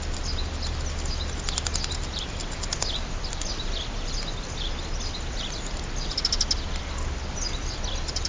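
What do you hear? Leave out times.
Small songbirds chirping around a garden fountain: a steady stream of short, quick, falling chirps over a low rumble.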